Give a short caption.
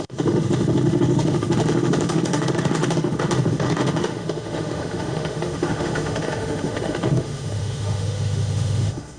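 LG top-load washing machine running, motor and belt drive turning, with a rapid knocking rattle from the transmission gearbox. The knock is the sign of a worn gearbox that has developed play.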